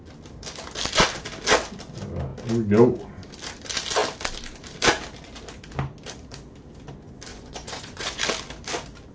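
Bowman Chrome trading-card pack wrappers crinkling and tearing as packs are ripped open, with cards being handled and flicked through: an irregular string of crackles and clicks.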